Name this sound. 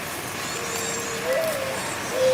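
bird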